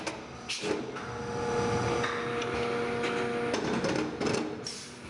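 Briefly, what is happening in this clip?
JBF KW 765 automatic yarn-balling machine.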